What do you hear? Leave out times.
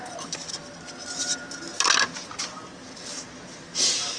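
Handling noise from a homemade wooden speaker box and its parts.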